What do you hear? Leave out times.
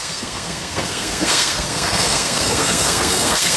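Steam locomotive hissing steam over a low mechanical rumble, with a few brief surges of hiss.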